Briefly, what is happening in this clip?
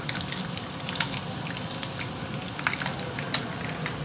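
Shrimp frying in hot oil in a wok: a steady sizzle full of small pops and crackles.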